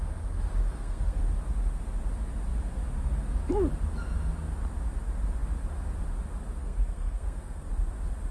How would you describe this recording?
Back from a bar, drank a few beers and Ive got hiccups. The streetlight makes me think of an insect. PCM-M10, internal microphones.